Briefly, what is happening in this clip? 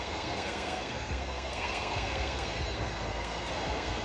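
Electric locomotive and its passenger coaches passing close by at speed.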